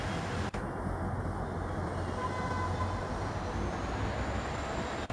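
EMD WDP4-class diesel locomotive working up a gradient as it approaches, its two-stroke engine a steady low drone over the rumble of the train. The sound drops out for an instant twice.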